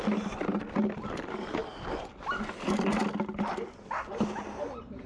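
Belgian Malinois barking repeatedly, about three barks a second, with a few sharp knocks close to the microphone.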